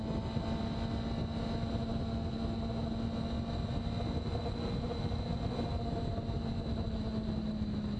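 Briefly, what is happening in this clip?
Suzuki GSX-R1000R's inline-four engine running under way.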